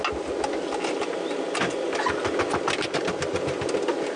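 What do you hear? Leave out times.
A steady mechanical-sounding hum runs under scattered clicks, knocks and low thumps as a person crawls and shifts on the floor around a wooden table.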